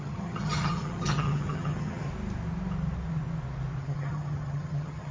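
Light clicks of small metal parts being handled while soldering a dynamic microphone's lead wires: two quick taps about a second and a second in, over a steady low hum.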